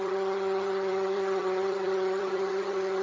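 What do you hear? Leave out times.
Handheld stick blender running steadily in a bucket of cold-process soap batter, a constant motor hum, blending to thicken batter that is slow to thicken.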